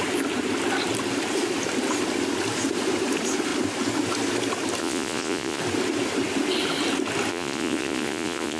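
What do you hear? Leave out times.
Shallow rocky stream flowing: a steady rush of water.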